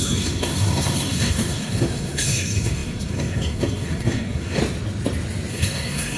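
CSX freight train's steel-wheeled hopper cars rolling past close by: a steady rumble with wheels clacking over rail joints, and a high-pitched squeal that comes and goes several times.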